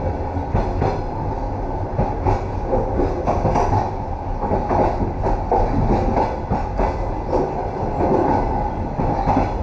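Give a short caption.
Train running on jointed track: a steady rumble with wheels clacking over the rail joints.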